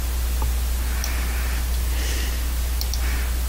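A few faint computer mouse clicks as a slider is grabbed and released on screen, over a steady low electrical hum.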